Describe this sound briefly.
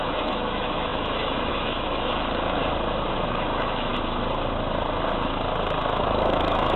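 Eurocopter EC135 air ambulance helicopter's turbines and rotor running as it lifts off and climbs away.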